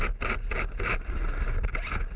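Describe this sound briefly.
Onboard sound of a Traxxas E-Revo VXL radio-controlled truck with a brushless motor driving hard over a dirt path: the motor and drivetrain running under a constant heavy rumble of wind and vibration on the mounted camera, with many quick knocks from bumps and thrown dirt.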